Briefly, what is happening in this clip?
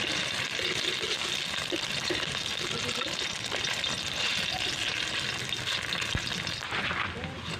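An egg sizzling in hot oil in a steel wok.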